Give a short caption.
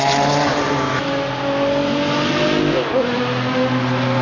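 Group C endurance prototype race cars at speed, their engines accelerating and passing one after another. The engine note climbs and drops repeatedly.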